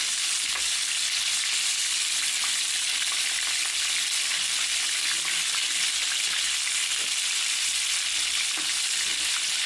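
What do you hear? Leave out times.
Chicken deep-frying in hot oil: a loud, steady sizzle with fine crackling.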